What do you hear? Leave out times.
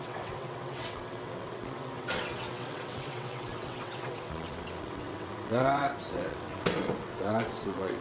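Yellow darkroom chemical poured from a stainless steel jug into a stainless steel processing tank, with a few sharp metal clinks, over a steady low hum.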